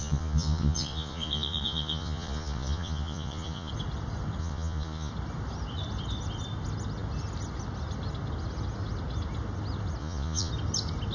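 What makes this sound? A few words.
bird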